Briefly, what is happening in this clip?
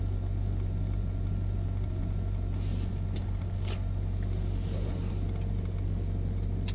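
LS V8 swapped into a 1980 Chevy C10, exhausting through dual Thrush glasspack mufflers, idling shortly after a cold start.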